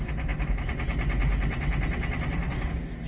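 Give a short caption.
John Deere 7420's six-cylinder diesel running at low idle with a rapid, regular clatter.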